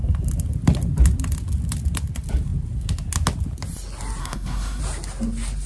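Small cooking fire of twigs and dry straw crackling, with irregular light clicks and one louder knock about a second in.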